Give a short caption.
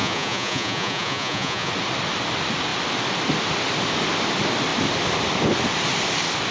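Storm surf crashing and surging over a rocky, log-strewn shore in a gale, a loud continuous rush, with wind buffeting the microphone in frequent low thumps.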